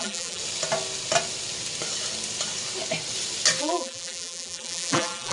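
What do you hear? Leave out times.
Onion, ginger and garlic sizzling in hot chili oil in a non-stick wok, stirred with a spatula that scrapes and taps against the pan.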